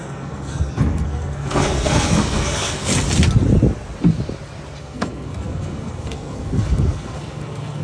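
A scuba diver rolls backward off the side of a dive boat: a loud splash into the sea about one and a half seconds in, lasting under two seconds. A steady low hum from the boat's idling engine runs underneath, with a few small knocks near the middle.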